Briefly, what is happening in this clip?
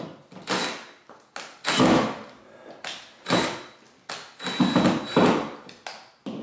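Cordless drill driving the mounting screws of a wall switch into a plastic electrical box, in a string of short stop-start bursts.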